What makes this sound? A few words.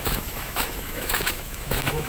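footsteps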